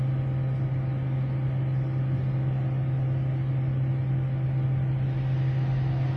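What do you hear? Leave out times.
Rice milling plant machinery running.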